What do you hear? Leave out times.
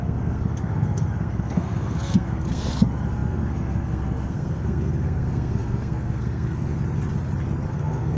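Car engine and road noise heard from inside the cabin while driving, a steady low drone.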